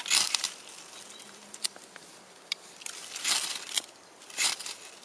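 Three short scrapes of a Buck 119 knife blade working at birch bark and tinder to light a fire, with a few light snaps and rustles of dry twigs between them.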